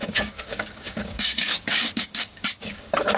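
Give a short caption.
Wet deck mud (sand-and-cement mortar) being packed and scraped around a shower drain flange by hand and with a trowel: irregular gritty scrapes and small knocks.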